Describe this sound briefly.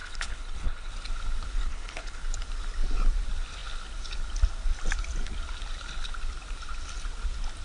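Kayak paddle strokes: the blade dips into calm lake water with irregular soft splashes and drips, over a low rumble and a faint steady tone.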